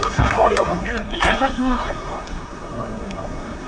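Footballers' voices calling out across an outdoor pitch, with no clear words, and a single dull thud about half a second in.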